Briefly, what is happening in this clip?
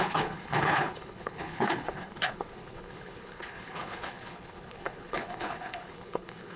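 A pizza on a baking stone being slid into the oven box of a small portable steel wood stove.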